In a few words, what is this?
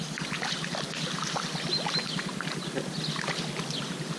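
fish splashing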